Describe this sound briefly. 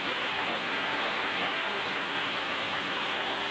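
Water pouring over a dam's concrete overflow steps and rushing down the spillway, heard close up as a steady loud rush.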